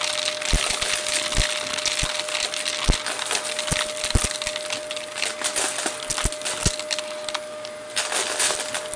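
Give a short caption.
Shark upright vacuum cleaner running, with a steady motor hum and one constant tone.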